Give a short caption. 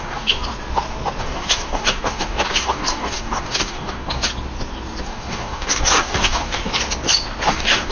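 Close-miked eating: a person chewing packaged snacks, a spicy snack strip and a chocolate sandwich cookie, with many small wet clicks and crunches.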